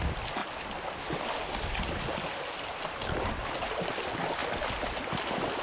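Shallow, stony stream running over rocks, with irregular splashing as dogs and a person wade through it.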